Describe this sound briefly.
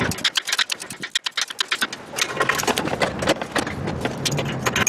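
Flex-head ratchet clicking in quick runs of strokes as it turns the starter's top mounting bolt with a 13 mm socket on an extension, with short pauses between runs.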